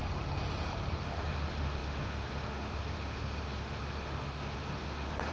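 A single sharp crack of a cricket bat hitting the ball near the end, over a steady low background hum.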